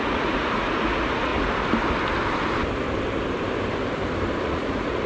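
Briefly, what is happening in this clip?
Water pouring steadily over a low river weir, a constant rushing noise.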